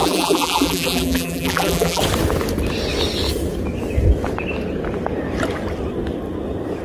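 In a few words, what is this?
water splashing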